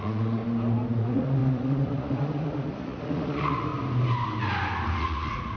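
A car's engine running hard at high revs, then its tyres squealing loudly from about three and a half seconds in as the car skids through a turn.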